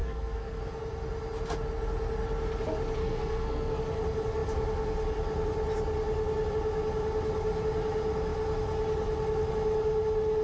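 Diesel railcar running along the line: a steady rumble with a steady whine that sinks very slightly in pitch.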